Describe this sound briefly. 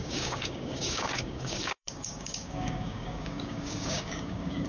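Paper rustling as sheets of printed and handwritten study notes are leafed through, a quick run of crisp page-flip swishes.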